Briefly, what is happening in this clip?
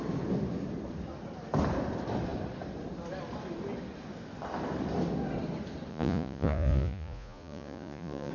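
Bowling alley din: ongoing background voices with a few sharp thuds of bowling balls landing on the lanes and striking pins.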